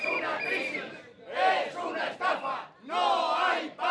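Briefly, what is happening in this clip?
A crowd of protesters shouting slogans together, phrase after phrase with short breaks between them.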